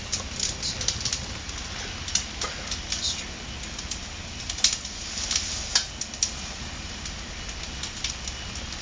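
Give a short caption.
Felt-tip marker scratching across a drawing board in short, irregular strokes, over a steady low rumble.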